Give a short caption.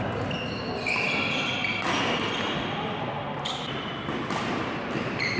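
Badminton doubles rally in a large sports hall: sharp racket strikes on the shuttlecock come at irregular intervals, with short high shoe squeaks on the court floor. Voices carry from the neighbouring courts.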